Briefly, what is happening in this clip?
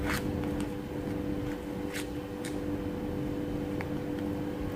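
A few faint, scattered clicks and crinkles of a thin plastic cookie tray being handled as soft cookies are picked out of it, over a steady low hum.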